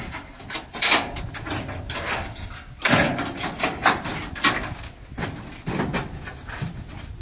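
Irregular knocks and clanks from a pickup truck's steel cargo bed and rails as someone climbs into it, the loudest about two and a half seconds in.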